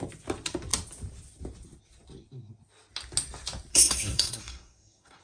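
An American bully puppy playing about on a rug and laminate floor among its toys: a run of light irregular clicks and knocks, with a brief louder rattling burst about three and a half seconds in.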